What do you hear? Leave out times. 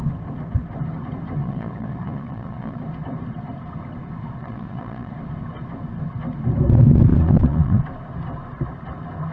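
Muffled underwater ambience of a swimming pool, heard with the microphone submerged: a steady low hum and water noise.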